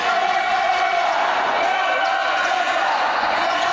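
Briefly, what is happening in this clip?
Basketball game on a hardwood court: the ball bouncing on the floor, with many short squeaks scattered throughout, the kind rubber-soled basketball shoes make on hardwood, and voices calling on the court.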